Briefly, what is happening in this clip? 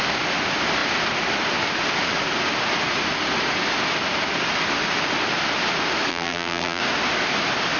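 Waterfall in heavy monsoon flow.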